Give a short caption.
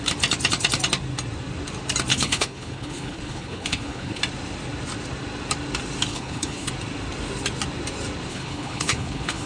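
Metal spatulas chopping and scraping ice cream mixture on a frozen steel pan.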